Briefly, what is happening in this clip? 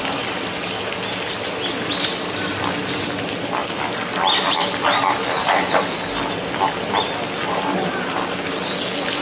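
A flock of flamingos calling: a constant chatter of short calls from many birds.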